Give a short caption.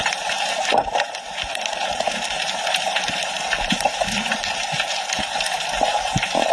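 Underwater sound heard through a camera's waterproof housing.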